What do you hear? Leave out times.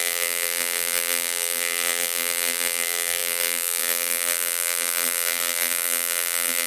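Handheld hair dryer running steadily: a loud, even rush of air with a constant high-pitched motor whine.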